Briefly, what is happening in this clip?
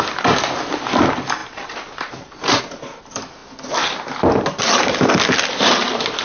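Clear plastic protective film crinkling and rustling as long parts are handled and lifted out of a cardboard box.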